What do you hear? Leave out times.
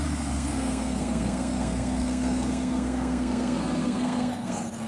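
A Mack MR garbage truck's diesel engine runs as the truck rolls up and slows.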